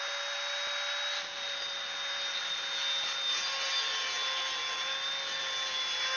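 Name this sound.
table saw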